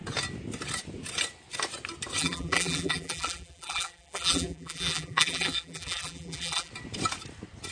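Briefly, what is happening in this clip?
Small metal hand rake scraping and clinking against stones and shells in a rock crevice while digging for clams, in quick irregular strokes with brief pauses.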